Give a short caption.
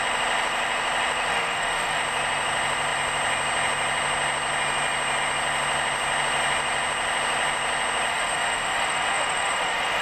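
Radio-controlled scale hydraulic excavator running steadily with a constant whine as it digs, swings and moves its arm.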